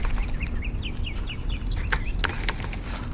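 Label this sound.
fishing reel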